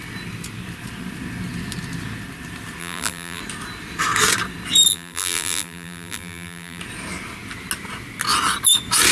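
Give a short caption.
A ferro rod scraped with the spine of a Ganzo multitool's saw in short, sharp rasping strokes to throw sparks.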